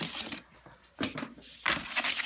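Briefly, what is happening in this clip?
Paper plates being handled and cleared off a wooden tabletop: a string of knocks, taps and short scrapes.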